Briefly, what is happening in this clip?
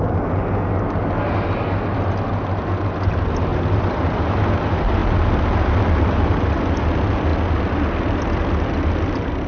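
Underwater water noise.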